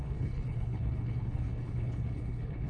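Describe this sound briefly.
Steady low rumble of a moving passenger train heard from inside the carriage.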